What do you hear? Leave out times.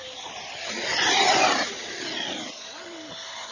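Electric brushless RC cars running and jumping on a dirt track.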